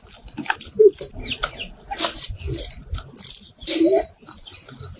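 Small birds chirping faintly, with a run of quick repeated chirps in the last second or so.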